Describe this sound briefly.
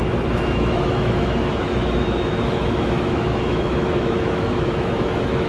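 Osaka Metro 22 series subway train standing at the platform with its equipment running: a steady whirring hum with a couple of steady tones, echoing in the underground station.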